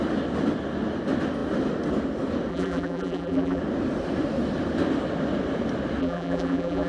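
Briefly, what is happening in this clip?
Metro train running through the tunnel, heard from inside the car: a steady rumble with the clatter of wheels over the rails.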